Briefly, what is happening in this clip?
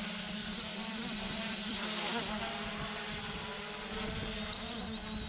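Holybro X500 v2 quadcopter's motors and propellers buzzing steadily in a hover. The high motor whine wavers briefly several times as the autotune twitches the drone during its roll angle P tune.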